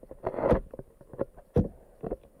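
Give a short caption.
Water sloshing and splashing in a hole cut through lake ice, with many sharp knocks from loose ice chunks bumping about.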